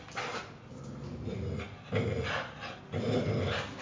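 Pit bull growling in four short, rough bursts while it jumps and tugs at a rubber tyre ring, the loudest bursts in the second half.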